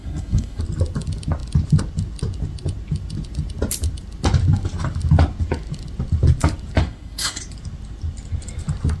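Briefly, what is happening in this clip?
A cat's paws and claws tapping and scrabbling on a hard wood-plank floor as it chases a wand toy: scattered sharp clicks with clusters of soft thumps.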